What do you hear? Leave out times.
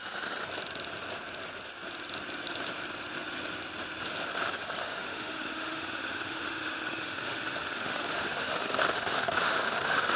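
Wind rushing and crackling over the microphone of a Honda Integra motorcycle under way, with engine and road noise underneath.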